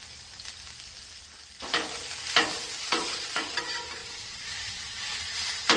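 Ground elk sizzling on a hot Blackstone flat-top griddle. About a second in, a metal spatula starts chopping and scraping the meat against the steel plate, with several sharp clacks over the sizzle, the loudest near the end.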